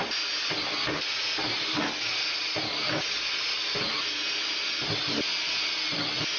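Cordless drill running as it bores holes through a plexiglass template sheet: a loud, steady hiss with repeated uneven pulses.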